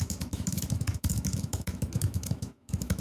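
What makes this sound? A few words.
computer keyboard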